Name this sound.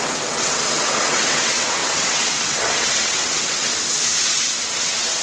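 blow dryer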